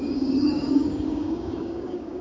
Soundscapes > Urban
final tram 30
tram, hervanta, finland